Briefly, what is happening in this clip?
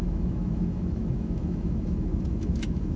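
Car engine and tyre rumble heard from inside the cabin while driving slowly.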